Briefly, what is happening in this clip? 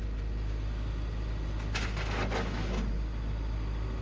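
2011 Atlas 140W wheeled excavator's diesel engine running steadily.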